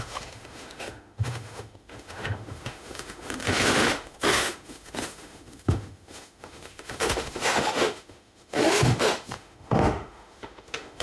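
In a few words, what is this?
cling film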